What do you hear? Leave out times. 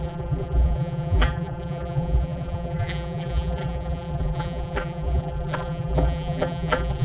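Ginger sizzling in hot oil in a nonstick wok.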